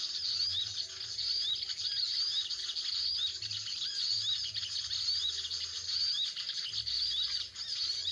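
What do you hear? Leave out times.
Small-bird lure call played through a speaker: a dense, unbroken high twittering that repeats rapidly and evenly, with no pause.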